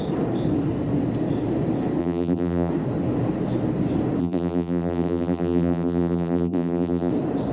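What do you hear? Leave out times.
Seibu Shinjuku Line electric commuter train running at speed: a steady rumble of wheels on rails heard from inside the carriage.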